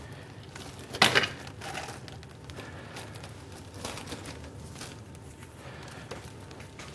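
Coiled plastic pneumatic tubing being handled, rustling and crinkling irregularly, with one louder rustle about a second in.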